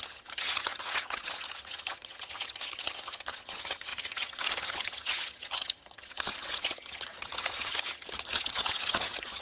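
Small plastic bags of resin diamond-painting drills crinkling and rustling as they are handled and laid out, with many light clicks and taps throughout.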